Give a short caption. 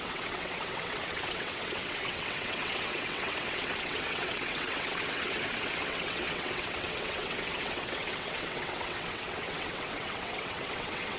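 Rainwater runoff spilling over a stone ledge in a small cascade and rushing across rocks: a steady splashing rush of water that swells slightly now and then.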